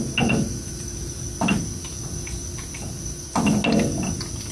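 Light clicks and knocks of a ServoLock spindle torque tool being seated on a moulder's spindle nut and turned by hand. A few scattered ticks come first, then a short cluster with one sharper click a little before the end.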